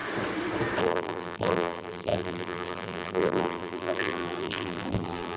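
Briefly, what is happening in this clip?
Clicks and knocks of a plastic carbonating bottle being taken out of a countertop soda maker and handled on the counter.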